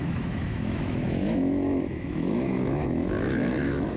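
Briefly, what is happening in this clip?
Motocross bike engine heard from an onboard camera, revving up and falling off again and again as the rider accelerates, shifts and rolls off through the corners of a dirt track.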